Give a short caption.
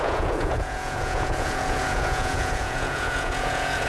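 Motorboat running under way, with water rushing past the hull and wind buffeting the microphone.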